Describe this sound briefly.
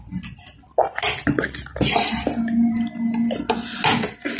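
Close-up wet chewing and lip smacking of a person eating spoonfuls of rice and food.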